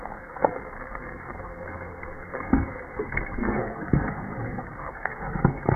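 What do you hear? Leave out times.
Slowed-down, muffled sound of a Rottweiler biting at water spray from a garden hose: several low, drawn-out splashes and snaps.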